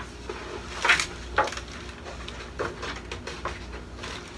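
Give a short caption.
A picture book's paper pages being handled and turned.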